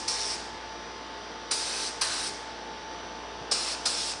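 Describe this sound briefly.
Gravity-feed paint spray gun hissing in about eight short trigger pulls, squirting base coat into tight spots, over a steady background drone.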